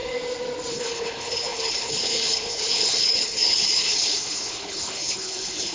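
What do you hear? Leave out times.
Queensland Rail electric multiple-unit train running past on a curve: a steady electric motor whine slowly falling in pitch over the rumble of the cars.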